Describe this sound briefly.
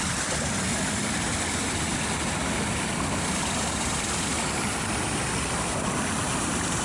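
Traffic on a highway overpass droning over the running water of a shallow creek.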